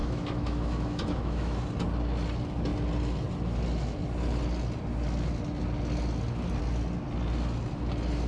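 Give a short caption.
Air-conditioning condenser running, its compressor and newly fitted outdoor fan motor giving a steady hum with a low pulsing rumble underneath.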